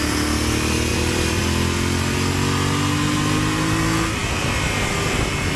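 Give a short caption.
Yamaha motorcycle engine under way, heard from the rider's seat: its note climbs in pitch again and again as the throttle opens, dropping back between climbs.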